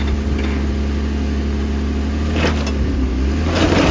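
Jeep Wrangler's engine running low and steady under light throttle as the Jeep crawls slowly over a rock ledge.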